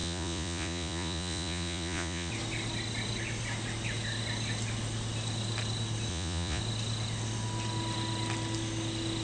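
Cricket-like chirps repeating about every one and a half seconds over a steady low hum, with a brief fast chirping trill about two and a half to four and a half seconds in.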